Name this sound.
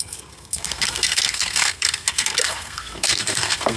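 fish splashing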